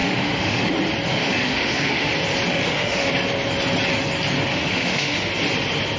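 Industrial egg breaking and yolk separating machine running: a steady mechanical rattle from its cup conveyor, with a faint steady tone underneath.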